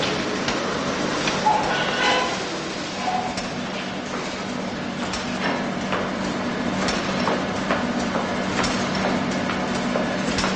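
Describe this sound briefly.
Coffee-roasting plant machinery running: a steady hum under a continuous rattle of irregular clicks and knocks.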